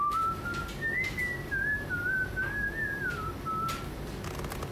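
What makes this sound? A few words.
whistling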